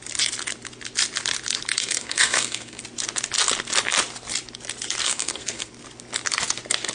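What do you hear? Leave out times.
Foil wrapper of a 2020 Donruss football card pack crinkling as it is torn open and the stack of cards is slid out.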